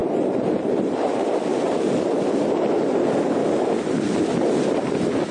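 Wind from the yacht's motion blowing across the camera microphone on the deck of a motor yacht under way: a loud, steady rush of noise with no let-up.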